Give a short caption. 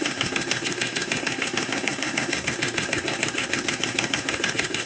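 Stuart triple expansion model engine running slowly and steadily on compressed air at low pressure, a rapid, even beat of its exhausts and valve gear. It is being run in, flooded with oil, to bed its piston rings to the cylinders.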